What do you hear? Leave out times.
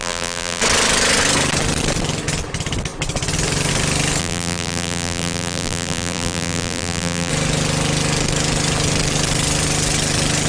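Small 6.5 HP boat engine running steadily, driving a wooden skiff along under way.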